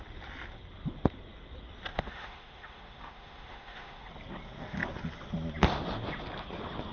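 Footsteps on dry, bare dirt ground over a steady outdoor hiss, with a few light scattered clicks and one sharper knock about five and a half seconds in.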